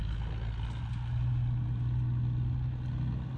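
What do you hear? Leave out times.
Toyota FJ Cruiser's 4.0-litre V6 engine running while the truck drives over rough grassland, its pitch rising and falling with the throttle, with scattered knocks and rattles.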